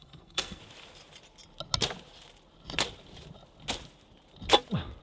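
Dry weeds and stalks being hacked with a hand saw: five sharp chopping strikes about a second apart, with faint rustling of brush between them.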